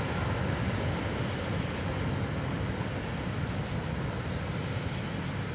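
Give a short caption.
Pacific National NR class diesel-electric locomotives working hard at the head of a container train: a steady deep engine rumble that slowly fades.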